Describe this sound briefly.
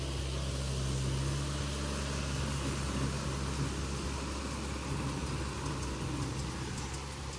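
Yanmar YM351A tractor's diesel engine running steadily under load as it drags a rotary tiller through a flooded paddy field.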